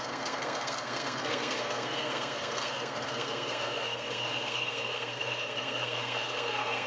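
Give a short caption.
Central Machinery horizontal metal-cutting bandsaw running and its blade cutting through half-inch square tubing: a steady motor hum under a ringing cutting whine that slides gradually lower in pitch as the cut goes on.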